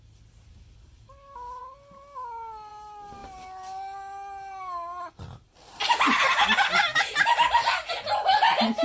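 A frightened cat yowling: a long, drawn-out yowl that slides slowly down in pitch, then about six seconds in a much louder, harsh, noisy screech lasting about three seconds.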